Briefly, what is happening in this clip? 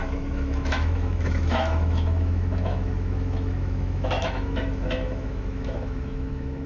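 Yanmar VIO20-4 mini excavator's diesel engine running while the boom, arm and swing are worked.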